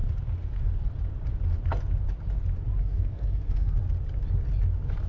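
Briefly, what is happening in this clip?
Wind rumbling on the microphone of a camera riding along on a moving bicycle: a loud, steady low rumble.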